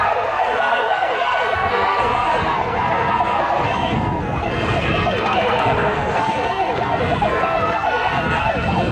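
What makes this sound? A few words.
siren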